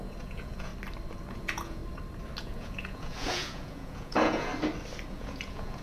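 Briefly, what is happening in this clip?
Close-miked chewing of a mouthful of vinaigrette (beet salad), with small wet mouth clicks.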